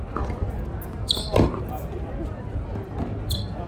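Tennis rally: a tennis ball bouncing and being struck by a racket, with two sharp hits in quick succession about one and a half seconds in as the loudest sounds, and fainter shots from the far end of the court.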